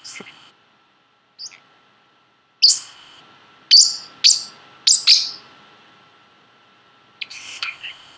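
Pacific parrotlet chirping in short, sharp, high calls: two faint ones early, then a quick run of five loud ones in the middle, and a couple more near the end.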